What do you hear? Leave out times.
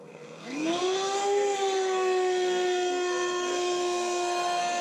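Handheld electric rotary tool running at high speed against a metal coolant pipe, a steady whine that dips and wavers in pitch as the bit bears on the metal.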